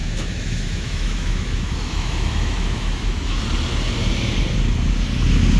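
Road traffic on a flooded, rain-wet street: tyres hissing and swishing through standing water over a steady low engine rumble, growing louder near the end as vehicles pass close.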